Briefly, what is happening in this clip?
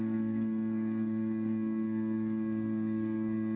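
Electric motor and propeller of an FPV RC plane at steady cruise, heard from the camera on board: a loud, unchanging buzzing drone.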